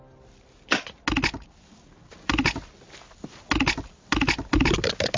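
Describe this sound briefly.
Short bursts of quick clicking and rattling with quiet gaps between.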